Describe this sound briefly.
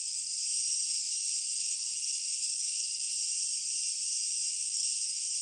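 Chorus of cicadas at midday: a dense, high-pitched, shrill buzz.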